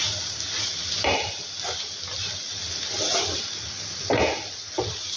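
Wooden spatula stirring sev bhaji in a nonstick pan: a steady scraping and rustling, with three sharp knocks of the spatula against the pan, the loudest a little before the end.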